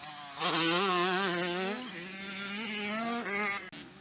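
Motocross bike engine revving as it passes close by, its note wavering up and down with the throttle. It gets loud about half a second in and drops away near the end.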